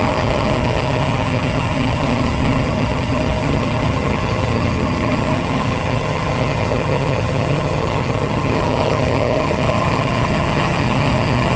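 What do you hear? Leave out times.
Motorcycle engine running at road speed, heard from a camera mounted on its fuel tank.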